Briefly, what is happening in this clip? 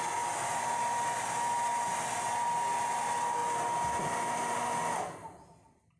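Conair hand-held hair dryer running steadily with a constant whine, blowing on the lace front wig's edges to dry lace glue.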